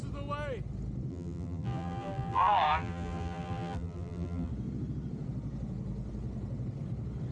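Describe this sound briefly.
Motorcycle engine running at low road speed, heard as a steady low rumble mixed with wind noise on a bike-mounted camera.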